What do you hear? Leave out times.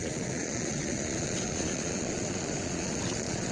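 Steady outdoor noise of wind on the microphone and lake water around a person wading, with a steady high hiss over it and a few faint ticks.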